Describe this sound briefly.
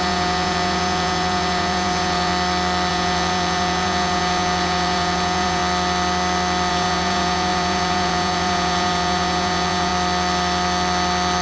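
Model aircraft's motor running at a steady speed, heard close up from on board: a constant drone with several steady tones that holds level throughout.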